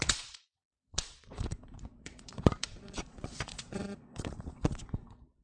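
Handling noises at a desk close to the microphone: a run of sharp clicks, taps and knocks, broken by a short silent dropout about half a second in.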